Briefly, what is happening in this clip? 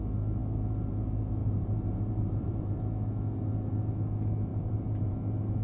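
Steady engine and air drone inside the cabin of an Airbus A330-300 climbing after takeoff.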